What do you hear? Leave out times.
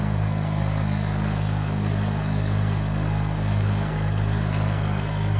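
John Deere 316 garden tractor's engine running at a steady speed with the mower deck engaged, cutting tall grass.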